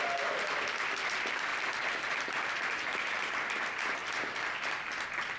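Large audience applauding, a dense patter of clapping with a shout carrying over it at the start, slowly dying down toward the end.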